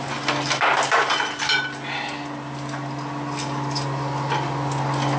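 Computer cables and their plugs rattling and clicking as they are pulled and untangled behind a monitor, busiest about half a second in, over a steady low hum.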